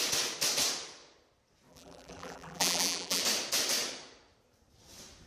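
Custom Tokyo Marui Hi-Capa gas blowback airsoft pistol firing in rapid strings: about five quick shots in the first second, a pause, then another rapid string of about five shots near the three-second mark.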